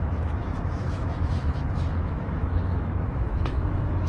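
Steady low outdoor rumble, such as distant city traffic or wind, with a single sharp click about three and a half seconds in.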